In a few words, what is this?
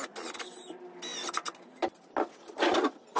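cordless drill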